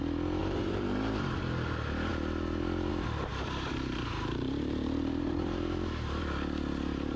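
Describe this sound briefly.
KTM 250 EXC-F single-cylinder four-stroke dirt bike engine ridden off-road.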